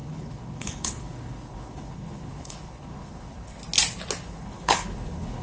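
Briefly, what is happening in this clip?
Paper-craft handling noises: a few short, sharp crackles and snaps of paper or tape being worked.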